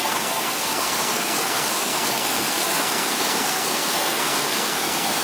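A shallow, fast river rushing over rocks just below a log crossing, a steady rushing of water.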